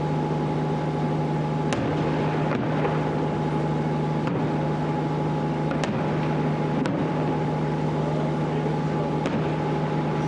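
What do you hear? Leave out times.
A steady motor drone with a constant low hum and a fainter higher tone, over people talking. A few sharp firework bangs break through now and then.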